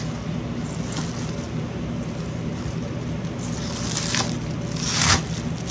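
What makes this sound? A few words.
knife chopping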